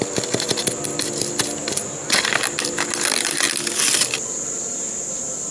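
A small steel knife blade rubbed back and forth by hand on sandpaper: a quick run of short scratching strokes, then a denser burst of scraping about two and a half seconds in that fades to a quiet hiss. A steady high-pitched whine runs underneath.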